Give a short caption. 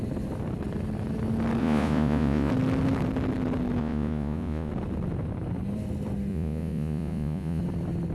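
1999 Kawasaki ZX-6R inline-four engine running at road speed, with wind noise on the microphone.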